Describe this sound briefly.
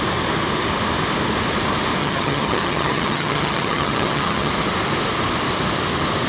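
River floodwater pouring over a concrete weir in a steady rush of foaming whitewater, running high with water released from the KRS dam upstream.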